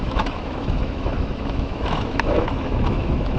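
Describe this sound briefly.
Wind rushing over an action camera's microphone while a mountain bike rattles down a rocky trail, its tyres rumbling over stones, with scattered sharp clicks and knocks from the bike.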